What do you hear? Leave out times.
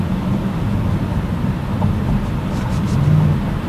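Tesla cabin road noise while driving on city streets: a steady low rumble of tyres and road.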